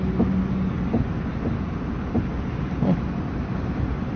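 Low steady rumble inside a pickup truck's cab, with a steady hum for about the first second and a few soft knocks at uneven spacing, the sharpest near the end.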